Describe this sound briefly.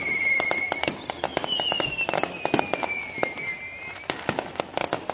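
Aerial fireworks bursting overhead in a rapid string of cracks and bangs.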